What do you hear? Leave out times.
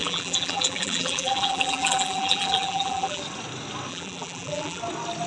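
Strained mutton stock being poured slowly into a pot of boiling yakhni, liquid splashing and trickling.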